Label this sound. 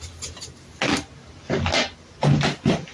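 pepper shaker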